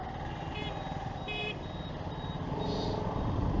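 Slow, congested road traffic heard from a motorcycle: engines running, with two short horn beeps, the second about one and a half seconds in.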